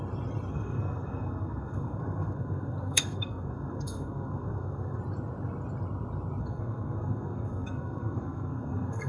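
A metal fork clinks against a ceramic plate about two and a half seconds in, followed by a lighter click a second later, over a steady low hum.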